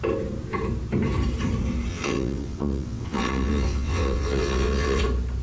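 Bandsaw rip fence mount being fitted onto the round steel fence rail: a few metal clicks and knocks, the sharpest about two seconds in, then a scraping rub for about two seconds as it slides along the rail.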